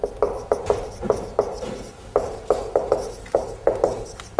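Marker pen writing on a whiteboard: a run of short, quick strokes, a few a second, as letters are written by hand.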